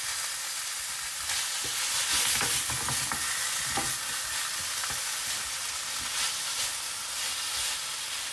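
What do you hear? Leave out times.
A seafood stir-fry sizzling steadily in a hot metal pan as it is stirred, with the spatula scraping and clinking against the pan now and then.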